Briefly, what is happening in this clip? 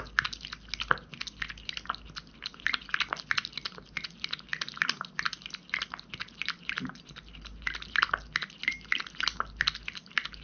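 A cat lapping a soupy puree snack from a ceramic bowl.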